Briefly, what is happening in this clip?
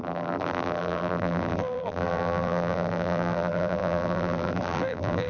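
Ferrari Enzo's 6-litre V12 at hard throttle on a race track, its note climbing in pitch through each gear and broken by several quick gear changes.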